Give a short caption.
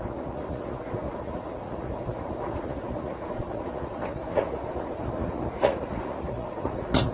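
A steady background hum with a few sharp little clicks of metal tweezers on small brass photo-etched parts.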